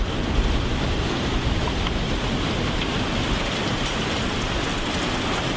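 A steady rush of running water, spread from a low rumble up to a hiss.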